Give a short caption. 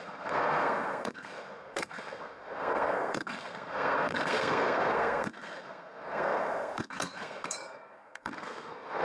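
M1 Garand .30-06 rifles firing semi-automatically at their own pace from a line of shooters.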